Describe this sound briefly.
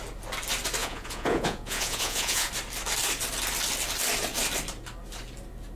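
A trading-card foil pack being opened by hand.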